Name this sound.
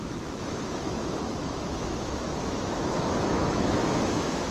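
surf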